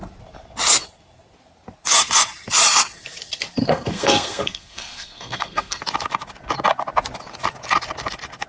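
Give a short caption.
Hands working on the power-cord clamp and wiring inside an opened plastic vacuum cleaner body: irregular clicks, taps and short scrapes of small parts and a screw against the plastic housing.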